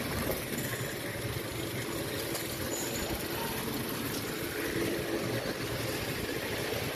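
Steady low rumble of wind and ride machinery on board a Flying Scooters ride as its tub swings around on its cables.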